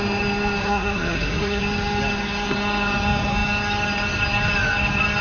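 Motor of a radio-controlled model boat running at a steady speed, a constant droning whine that holds its pitch.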